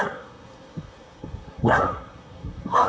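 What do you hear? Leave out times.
Siberian husky puppy barking.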